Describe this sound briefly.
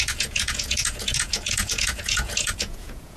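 Stock Outemu Silent White silent linear key switches being pressed on a CIY Tester68 keyboard with a silicone plate dampener and bottom foam.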